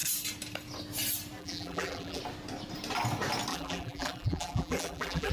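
Loose metal parts of a disassembled brush cutter clinking and knocking against each other and the concrete floor as they are picked up and handled. A few heavier knocks come after about four seconds, over a faint steady hum.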